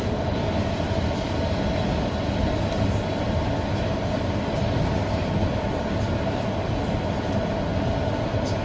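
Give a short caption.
A passenger train running steadily along the track, heard from inside the carriage: an even low rumble with a faint steady whine over it.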